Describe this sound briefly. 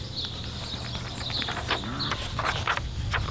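Rural outdoor ambience.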